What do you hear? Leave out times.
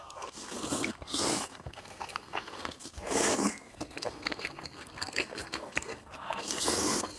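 Close-miked eating sounds: noodles slurped and chewed with wet mouth smacking, in irregular bursts.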